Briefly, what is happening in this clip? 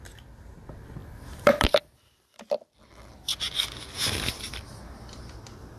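Handling noises from a Cosentyx Sensoready autoinjector pen being brought to the thigh: a single click.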